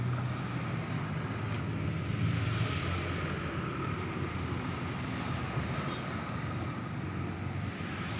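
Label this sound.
waves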